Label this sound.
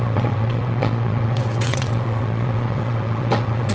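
object handling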